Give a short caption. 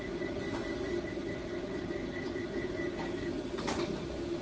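Steady machine hum of a computer-to-plate line running as a thermal printing plate is carried on the transport conveyor into an Agfa Arkana 125 plate processor.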